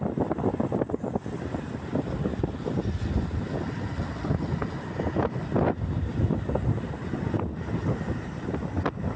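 Wind buffeting the microphone on a moving motorcycle, a continuous rushing flutter over the bike's engine and road noise.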